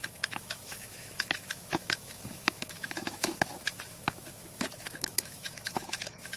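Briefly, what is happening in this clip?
Hot glue gun being worked over a cardboard craft model.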